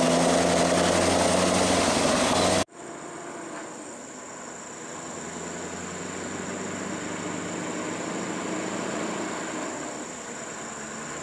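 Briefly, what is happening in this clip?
Scania R580's V8 diesel engine running close by as the truck pulls a trailer loaded with an excavator.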